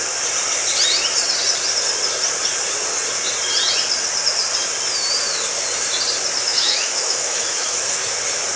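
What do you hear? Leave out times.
Steady high-pitched drone of insects, with short sliding bird chirps now and then over it.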